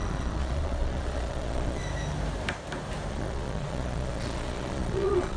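Steady low rumble of gale-force wind and heavy seas working on a catamaran, heard from inside the enclosed saloon, with a sharp click about two and a half seconds in.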